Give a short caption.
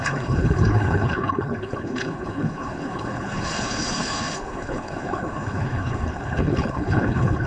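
Underwater scuba sounds: divers' regulator breathing.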